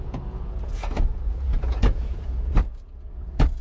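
Metal fittings of a helicopter seat harness clicking and clinking as the belt is fastened: several sharp clicks spaced unevenly, over a steady low rumble.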